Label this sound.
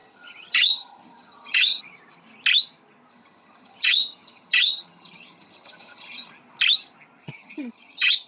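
budgie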